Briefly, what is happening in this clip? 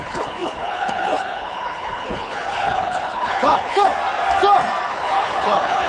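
Boxing bout heard from ringside: repeated sharp thuds of punches landing and boxers' feet on the canvas, over indistinct voices calling out from the corners and crowd.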